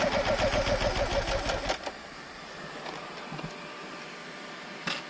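Dirt bike engine running with a fast, even beat, then cutting out abruptly about one and a half seconds in.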